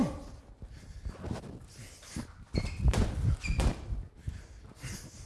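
Boxing gloves striking a TKO heavy punching bag: several dull thuds spaced roughly a second apart, with short breathy exhales among the punches.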